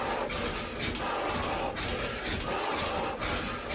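A person breathing hard through exertion: short, rasping breaths about every two-thirds of a second.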